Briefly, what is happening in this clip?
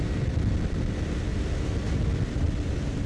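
KTM Duke 390's single-cylinder engine pulling hard at high road speed.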